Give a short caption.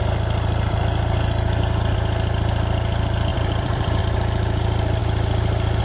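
1987 Onan 4.0 RV GenSet (4000-watt motorhome generator), fitted with an Austin Mini muffler, cold-started.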